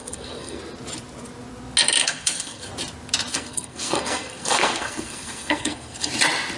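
Metal clinks, scrapes and small knocks of hand work on a car's radiator mount bracket as it is fitted back in place, starting about one and a half seconds in, with the sharpest knock near the end.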